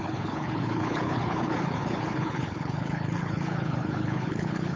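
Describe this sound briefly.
Small motorcycle engine running steadily at low speed on a muddy dirt track, with a rapid even pulsing.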